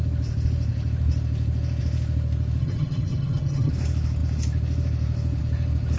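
Steady engine drone and road rumble of a car heard from inside its cabin while it drives along at an even pace, without revving.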